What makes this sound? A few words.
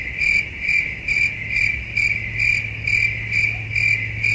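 cricket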